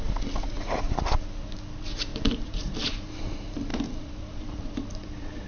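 Light handling sounds: scattered soft taps and rustles of fingers pressing a small glued fabric cushion onto a miniature wooden chair.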